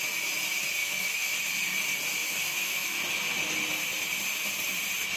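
Band saw running and cutting lengthwise through a wooden plank, a steady high-pitched whine over a rushing noise.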